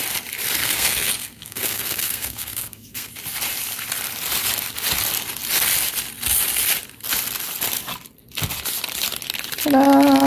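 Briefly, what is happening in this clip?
Tissue paper crinkling and rustling in uneven surges as it is pulled open and unfolded by hand from around a small package.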